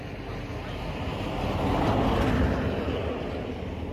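A motor vehicle passing by on the road, its noise swelling to a peak a little after two seconds in and then fading away.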